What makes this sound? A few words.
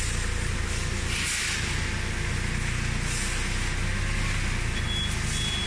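forklift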